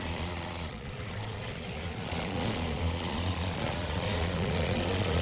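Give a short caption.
Several compact demolition-derby cars' engines running and revving together, their pitches repeatedly rising and falling as the cars manoeuvre in the dirt arena.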